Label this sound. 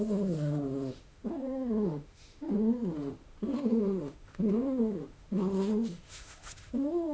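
cat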